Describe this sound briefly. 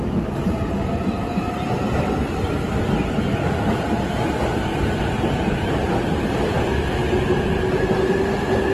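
JR East E657 series electric train pulling out of the station, its motor whine gliding slowly up in pitch as it gathers speed. Wheels clack over the rail joints as the cars roll past close by.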